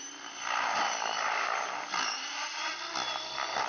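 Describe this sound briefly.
Compass Atom 6HV electric model helicopter in flight, its motor and rotor head giving a high, steady whine that wavers slightly in pitch. Wind gusts buffet the microphone the whole time.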